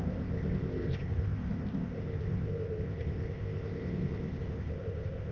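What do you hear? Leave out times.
Backhoe loader's diesel engine running steadily, heard from inside the cab while the backhoe arm digs.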